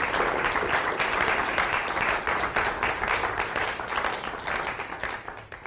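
Audience applauding, many hands clapping at once. It fades near the end and then cuts off.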